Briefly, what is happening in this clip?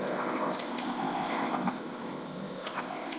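A Bosch electric hand mixer runs steadily, its beaters churning a thick batter in a stainless steel bowl. The motor hum carries throughout, with a few sharp knocks along the way.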